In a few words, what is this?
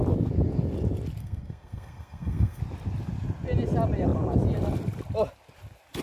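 wind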